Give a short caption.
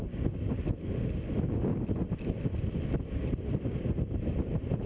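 Wind rushing over a GoPro's microphone while coasting fast downhill on a bicycle, a steady low rush with no breaks.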